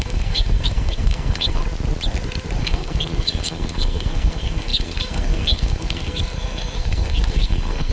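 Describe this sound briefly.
Small songbirds chirping: many short, high chirps, often in quick runs of several, over a low steady rumble.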